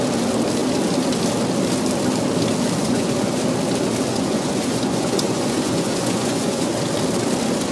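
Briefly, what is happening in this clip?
Heavy rain hitting the car's roof and windshield, heard from inside the cabin, over steady tyre and road noise on a wet highway.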